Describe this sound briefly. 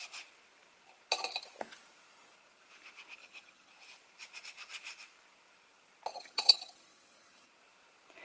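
Painting supplies handled on a worktable.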